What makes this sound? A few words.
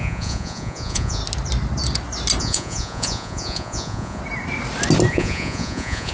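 metal trap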